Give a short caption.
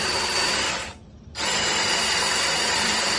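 Cordless drill boring holes in steel frame tubing for rosette welds.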